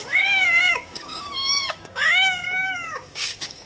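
Domestic cat meowing three times, the first and last calls long and drawn out, a shorter one between them.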